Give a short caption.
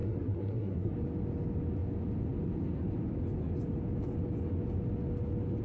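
Airbus A320 cabin noise on approach with flaps extended, heard from a window seat over the wing: a loud, steady roar of engines and airflow, with one steady tone running through it.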